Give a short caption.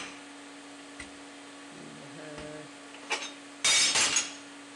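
Pieces of flat steel bar knocking and clattering against a metal work table as they are handled and positioned.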